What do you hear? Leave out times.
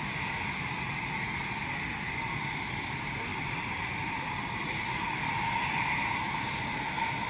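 Eurofighter Typhoons' twin EJ200 turbofan engines running at ground idle, a steady jet rumble with a high turbine whine over it.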